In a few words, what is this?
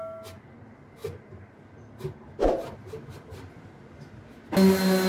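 orbital sander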